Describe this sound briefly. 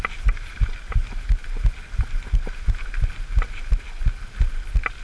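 Mountain bike riding noise picked up by a chest-mounted action camera on a dirt-trail climb.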